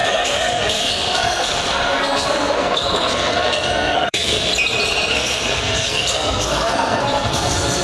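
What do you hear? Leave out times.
Live basketball game sound in a large gym: a ball bouncing on the hardwood court amid voices echoing in the hall.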